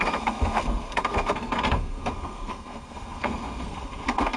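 Scattered clicks, rattles and knocks of hand work on a Ford F-150's partly dismantled dashboard, with one sharp knock near the end.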